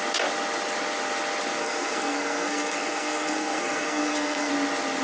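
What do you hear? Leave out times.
Unpacking sounds: scattered clicks, taps and light knocks as parts, foam and a cardboard box are handled on a workbench.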